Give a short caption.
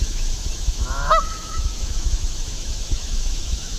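Canada geese honking.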